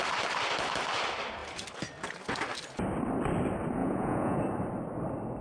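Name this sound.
pistol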